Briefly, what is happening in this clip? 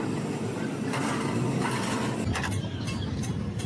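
Large hand shears cutting through sheet steel for a silencer shell: a run of crunching snips and clicks over a steady background din.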